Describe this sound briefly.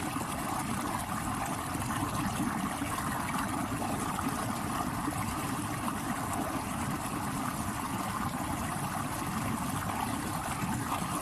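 Mountain stream rushing over rocks: a steady, even rush of water with no breaks or changes.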